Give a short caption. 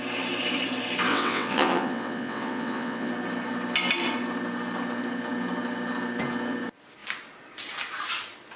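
Drill press running steadily as a twist drill bores into a steel workpiece.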